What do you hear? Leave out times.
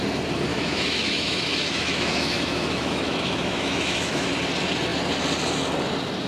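Krone Big X 700 self-propelled forage harvester at work chopping maize, with a loud hiss that swells and falls.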